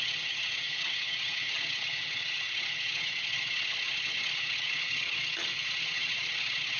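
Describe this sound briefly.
Battery-powered Tomy/Trackmaster Toby toy engine running on plastic track, its small electric motor and gears giving a steady whir.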